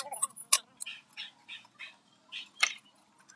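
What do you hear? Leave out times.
Irregular light metallic clicks and taps, some with a brief ringing.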